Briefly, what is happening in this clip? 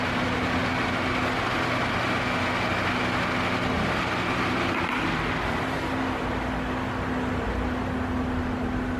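Mallory ECO TS 30 cm 42 W table fan running.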